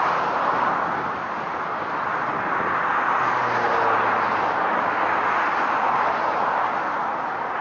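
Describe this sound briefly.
Boeing 777-200ER's twin GE90 engines running at taxi thrust as the airliner turns onto the runway and lines up.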